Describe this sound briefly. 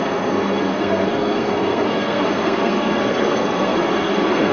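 Outboard motor of an inflatable rescue boat running steadily at low speed.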